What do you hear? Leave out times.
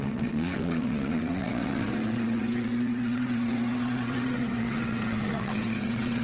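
Jeep engine under load as the vehicle climbs a steep, rutted dirt trail.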